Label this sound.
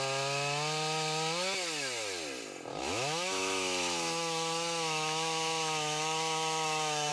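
chainsaw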